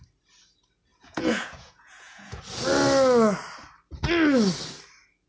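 A person's voice making three wordless sounds, each falling in pitch: a short one about a second in, a long breathy one in the middle, and a shorter one near the end.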